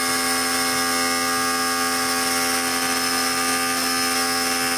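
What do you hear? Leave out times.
Small 12 V DC motor of a homemade mini drill press running with a steady whine while drilling a copper-clad circuit board.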